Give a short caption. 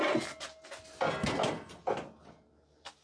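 A metal pipe-frame storage rack being lifted and tipped on end, with repeated clanks, knocks and scrapes of the pipes.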